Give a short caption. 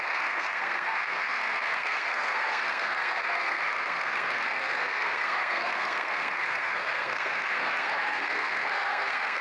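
Audience applauding steadily and loudly, a dense unbroken clapping.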